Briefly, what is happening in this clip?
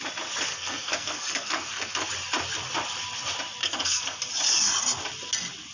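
Steel spatula scraping and stirring a thick masala paste frying in oil in a metal kadhai, over a steady sizzle, while the masala is fried until the oil separates.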